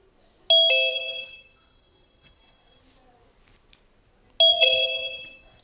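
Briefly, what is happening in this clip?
Zoom's participant-join chime, a two-note ding-dong stepping down from a higher to a lower note.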